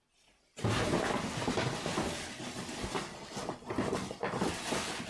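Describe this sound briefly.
A short click.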